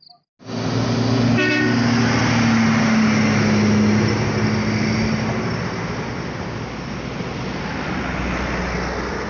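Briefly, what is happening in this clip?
Insects chirping in a fast, even pulse over faint background noise.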